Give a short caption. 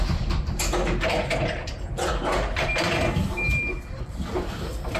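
Forklift unloading pallets: its reversing alarm beeps in short runs, among repeated clanks and knocks of forks and pallets.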